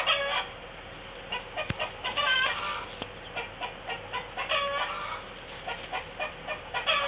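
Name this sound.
chicken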